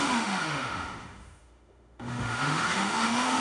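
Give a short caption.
Instant Pot Ace blender motor running its pulse-and-clean cycle on soapy water.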